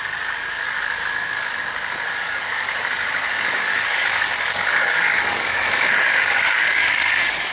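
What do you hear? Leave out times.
Land Rover Defender driving through a deep flooded puddle, its engine running and water sloshing and splashing around the wheels.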